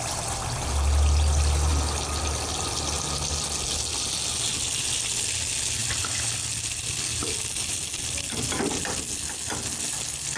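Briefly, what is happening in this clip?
Kavum batter sizzling in a small steel pan of hot oil.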